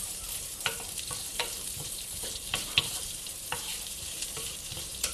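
Cut green asparagus sizzling steadily in butter in a frying pan over gentle heat while being stirred with a wooden spoon, with light irregular knocks and scrapes of the spoon against the pan about once a second.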